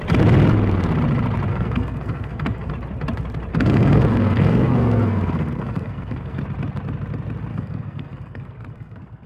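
Background soundtrack: a dense, noisy track with a steady low drone and falling swooping sweeps, slowly fading away over the last several seconds.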